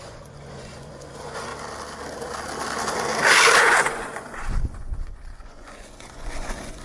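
Skateboard on smooth asphalt: urethane wheels rolling with a rising rumble, then a harsh scrape of the board lasting under a second just after three seconds in. About a second later the board lands with a low thud, and the wheels roll on.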